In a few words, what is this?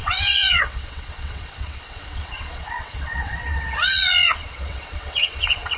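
kitten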